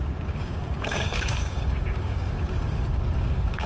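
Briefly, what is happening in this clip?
Outdoor ambience on a bicycle ride.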